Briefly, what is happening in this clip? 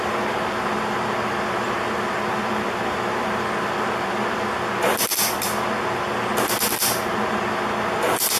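Wire-feed (MIG) welder laying a series of short tack welds.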